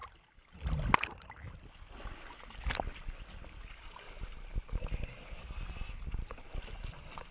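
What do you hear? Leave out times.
Sea water splashing and sloshing around a camera held at the surface against a boat's hull, with several sharp knocks as a diver grabs the boat's ladder and climbs out.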